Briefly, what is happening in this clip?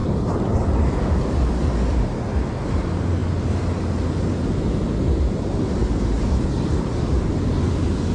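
Surf breaking and washing up a beach, with wind gusting across the microphone in uneven low rumbles.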